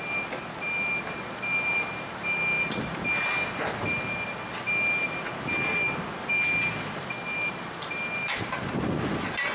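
A vehicle's reversing alarm beeping steadily at a little under two beeps a second, stopping a couple of seconds before the end. A few metallic clanks come through with it, the sharpest near the end.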